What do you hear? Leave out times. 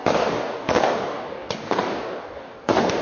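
Fireworks going off in quick succession.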